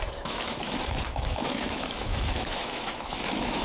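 Paper and cardboard being handled as a shipping box is opened: irregular rustling, crinkling and scraping.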